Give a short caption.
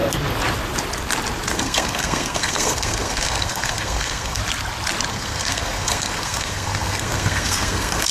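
Spinning rod and reel being cast and reeled in over wind on the microphone and moving creek water.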